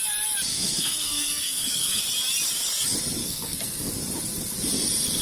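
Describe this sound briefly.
Water from a garden hose running and splashing into an empty steel gas cylinder.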